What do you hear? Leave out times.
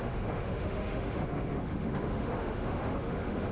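Wind rushing over the action camera's microphone and the steady running of a Vespa S125 scooter's single-cylinder engine at riding speed.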